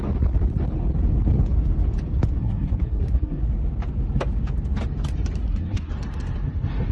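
Inside a car just after the blast wave of the Beirut port explosion: a heavy low rumble with a rapid scatter of sharp clicks and knocks as the car and the phone are shaken.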